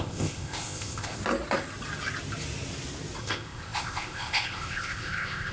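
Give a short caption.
Clinks and knocks of crockery and utensils on a steel counter.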